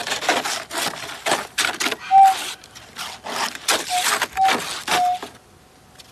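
Metal detector's faint steady threshold tone with several short, louder beeps at the same pitch, over irregular scraping and crunching that stops about five seconds in and briefly returns near the end.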